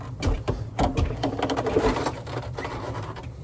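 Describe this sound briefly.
Scraping, rubbing and scattered knocks of things being handled, over a steady low hum.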